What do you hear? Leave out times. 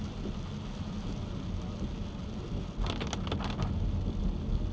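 Steady hiss of rain and tyres on a wet road, heard from inside a moving car over a low steady hum.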